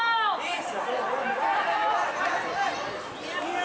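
Several men's voices shouting and calling out over one another during a football match; a loud shout with a falling pitch opens it.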